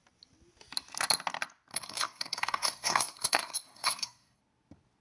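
Loose brass rifle cartridges clinking and rattling against each other as they are handled, a dense run of metallic clicks lasting about three seconds with a short break in the middle.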